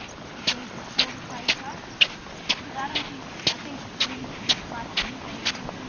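Footsteps squeaking in dry, fine quartz beach sand, about two steps a second, each step a short high squeak.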